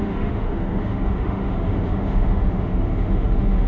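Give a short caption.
A car driving, with a steady low rumble of engine and road noise.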